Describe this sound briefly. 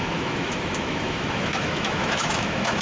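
Steady cockpit noise of an Airbus A321 with its engines running at idle just after start, broken by scattered sharp clicks of switches and controls being worked.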